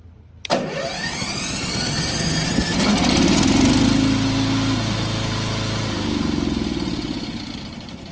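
The VTLM800 remote-control mower's Longxin gasoline engine, started from the remote, catches about half a second in. It revs up to a peak a few seconds later, then drops back and settles toward idle.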